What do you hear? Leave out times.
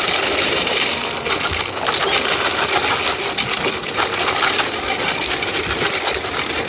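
Zwartbles ewes eating feed pellets from a metal trough close to the microphone: a dense, continuous clatter of crunching and pellets clicking against the metal.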